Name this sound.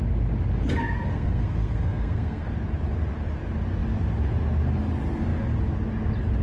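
vehicle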